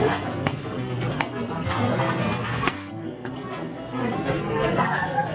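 Restaurant background chatter: many diners' voices talking over one another, with a single sharp clink about halfway through.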